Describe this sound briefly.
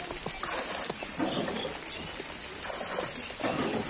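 Rainwater being bailed out of a wooden boat by hand.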